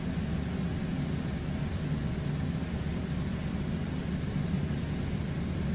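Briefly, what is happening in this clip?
Air conditioner blowing: a loud, steady low rush of air that does not change.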